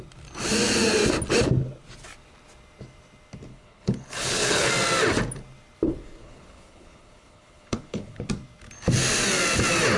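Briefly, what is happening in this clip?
Cordless drill driving screws through the back edge of an armoire side panel into its top and bottom boards.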